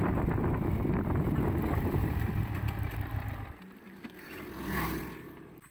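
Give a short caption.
Motor scooter being ridden.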